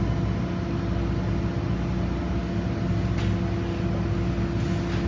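Steady electrical machine hum with a few faint clicks.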